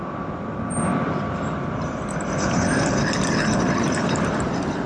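Soft lake water lapping and trickling, with a few faint high ticks.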